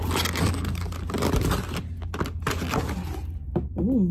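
Crinkling, rustling and sharp clicks of a foam takeout box and its foil lining being handled and opened, with a few louder snaps. Near the end a voice gives a short hum that bends up and down.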